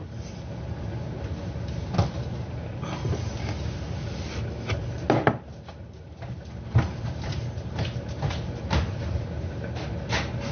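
Kitchen handling noises: a few scattered wooden knocks and bumps, the loudest about two and five and a half seconds in, over a low steady background rumble.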